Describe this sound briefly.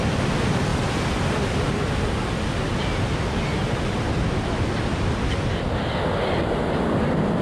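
Wind rushing over the microphone.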